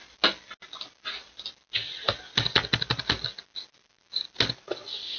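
Computer keyboard keys being typed on: scattered clicks, a quick run of keystrokes about two and a half seconds in, and one sharper, louder click a little later.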